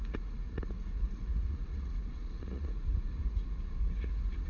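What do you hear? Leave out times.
Fishing boat's engine running steadily under wind and water hiss, with scattered small clicks.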